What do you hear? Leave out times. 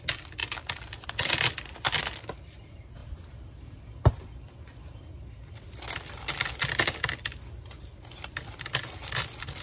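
Small rocks taken out of the top of a cactus pot by hand and dropped onto a tray, clattering and clicking in bursts.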